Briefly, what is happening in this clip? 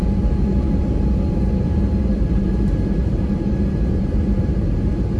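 Airbus A320neo's Pratt & Whitney PW1100G geared turbofans at takeoff power during the takeoff roll, heard from a cabin window seat. A loud, steady low rumble of engines and runway.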